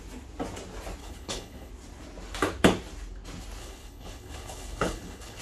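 Cardboard box being handled and opened: a few short knocks and scrapes as the box is shifted on the tabletop and its flaps are pulled back, the loudest a little after two and a half seconds in.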